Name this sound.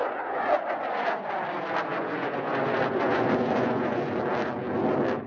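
jet aircraft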